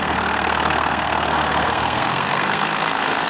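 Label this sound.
aircraft engine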